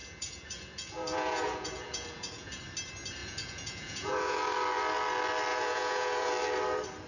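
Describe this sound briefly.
Amtrak P42DC diesel locomotive's horn sounding the grade-crossing pattern: long, long, short, long, over a grade-crossing bell ringing steadily.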